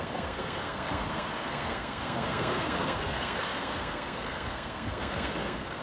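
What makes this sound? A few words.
ocean waves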